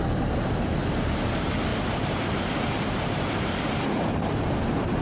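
Ocean surf breaking and washing up a sandy beach in a steady wash of noise, with wind buffeting the microphone.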